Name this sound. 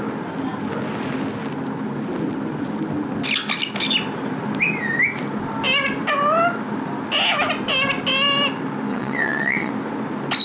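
parakeet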